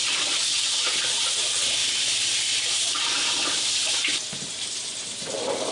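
Kitchen faucet running into the sink with a steady hiss, cutting off suddenly about four seconds in. A few sharp clicks or clinks follow near the end.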